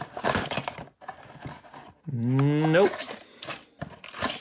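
Plastic shrink wrap crinkling and tearing as a trading-card blaster box is unwrapped and opened, with scattered crackles and clicks. A little before halfway, a man's voice gives a drawn-out "hmm" that rises in pitch at the end.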